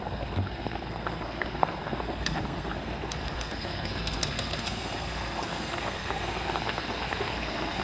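Papdi dough rounds deep-frying in hot oil in a steel kadhai on low flame, a fresh batch bubbling and crackling steadily. A few sharper clicks come near the middle as a wire skimmer stirs through the pan.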